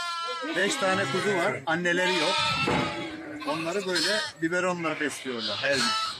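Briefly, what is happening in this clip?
Sheep and lambs bleating: many overlapping, quavering calls from the flock.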